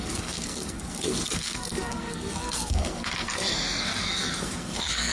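A hand scooping the stringy pulp and seeds out of a hollow pumpkin, with quiet wet tearing and rustling as the fibres pull away, and a single thump about two and a half seconds in.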